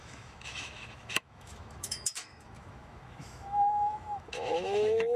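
A few light metal clicks from work on the valve springs and keepers, then a short whistle and a long, loud, dismayed vocal 'ooh' that rises and falls as a valve-spring keeper is dropped.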